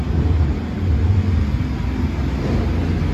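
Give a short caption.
Low, uneven rumbling noise with no distinct events, rising and falling in loudness.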